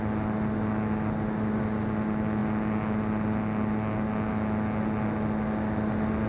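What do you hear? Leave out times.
Electric motor and propeller of a Mini Talon FPV model plane droning at a steady cruise throttle, heard from the onboard camera.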